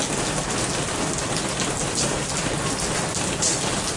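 Steady rain falling, with scattered individual drops hitting a little louder through the steady hiss.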